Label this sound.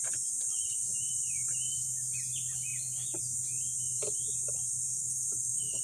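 hand tool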